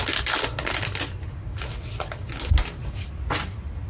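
Foil trading-card pack wrapper crinkling as it is pulled open and the cards are slid out, for about the first second. After that come a few soft clicks and a dull thump as the cards are handled.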